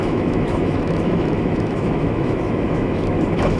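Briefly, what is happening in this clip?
Pickup truck running and rolling slowly over icy, slushy road, a steady rumble of engine and road noise heard inside the cab.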